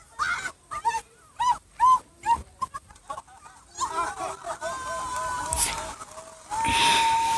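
A woman's high-pitched laughing in short, quick yelps, then two long, held screams over the rushing wash of breaking surf as a wave knocks her over.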